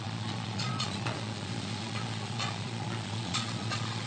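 Vegetables sizzling on a hibachi's flat steel griddle, with a metal spatula clicking and scraping against the plate several times as the chef works the food.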